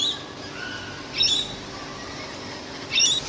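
Rainbow lorikeet giving loud, shrill screeches, three in a row about a second and a half apart.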